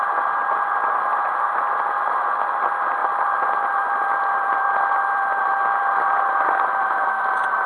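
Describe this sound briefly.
Motorcycle riding at a steady cruising speed, heard from a camera mounted on the bike: an even drone of engine and wind noise with a few faint held tones, unchanging throughout.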